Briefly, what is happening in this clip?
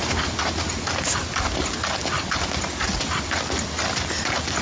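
Hoofbeats of a saddled horse walking on a dirt road, an uneven patter of footfalls over a steady low hum.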